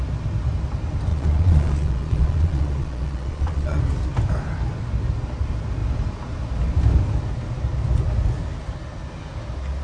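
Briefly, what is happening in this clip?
Low rumble of a vehicle driving slowly over a rough dirt and gravel road, heard from inside the cab, with a couple of brief knocks over bumps.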